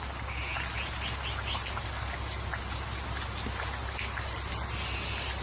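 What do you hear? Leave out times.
Steady light rain falling on garden foliage, with many separate drops ticking close to the microphone.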